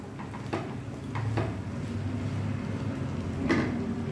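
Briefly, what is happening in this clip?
Noodles being tossed and stirred in a nonstick frying pan with spatulas: a light sizzle under a steady low hum, with a few short scrapes and knocks of the spatula against the pan.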